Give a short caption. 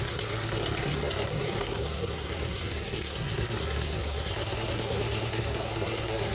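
Tractor's diesel engine running steadily.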